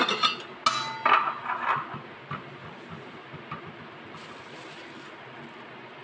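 Metal lid lifted off an electric cooker's aluminium pot and set down, clattering and clinking several times with a brief ringing tone, over a steady background hiss.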